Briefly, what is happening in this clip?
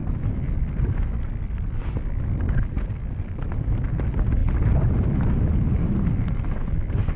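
Wind buffeting the microphone of a mountain bike ride, a steady low rumble, with scattered clicks and rattles from the bike over rough ground.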